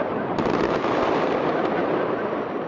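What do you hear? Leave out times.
Aerial fireworks shells bursting overhead.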